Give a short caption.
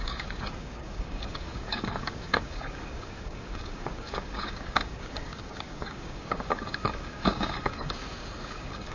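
Irregular small clicks, taps and scrapes of fishing gear being handled on the plastic deck of a sit-on-top kayak.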